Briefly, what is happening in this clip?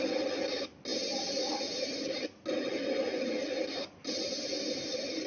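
Harsh static noise effect standing for a glitch or error.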